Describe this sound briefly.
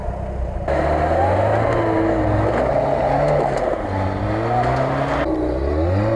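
Off-road 4x4 engines, a Lada Niva and a UAZ-469, revving hard while clawing through snow.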